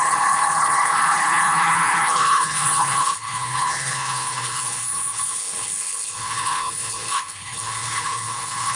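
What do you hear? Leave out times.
Homemade disc sander's 775 DC motor running with a steady whine while the jaws of steel side-cutting pliers are ground against the sanding disc.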